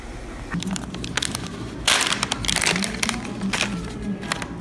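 Plastic snack wrapper crinkling and crackling as it is handled, in irregular bursts, with one sharp crackle about two seconds in.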